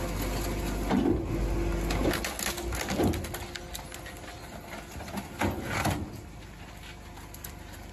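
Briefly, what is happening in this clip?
Rear-loader garbage truck running while furniture and plastic junk are thrown into its hopper: a series of thuds and clatters.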